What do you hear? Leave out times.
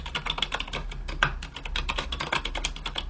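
Typing on a KBDfans Tofu 60% aluminium mechanical keyboard fitted with lubed Zilent V2 silent tactile switches (62 g) on an aluminium plate, with GMK keycaps.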